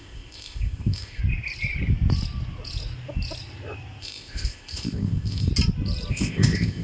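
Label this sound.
cricket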